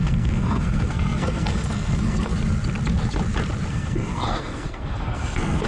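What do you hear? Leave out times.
Downhill mountain bike riding fast over a trail: steady rumble of wind on the microphone, with scattered clicks and knocks from the bike and tyres over rough ground.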